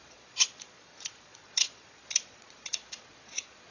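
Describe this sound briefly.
Hobby nippers snipping small plastic model-kit parts off the sprue: about ten short, sharp clicks at uneven intervals. The cuts leave nub marks on the parts.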